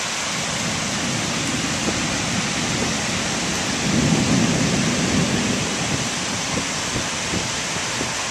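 Heavy rain falling in a steady hiss, with a low rumble of thunder swelling about three and a half seconds in and fading over a couple of seconds.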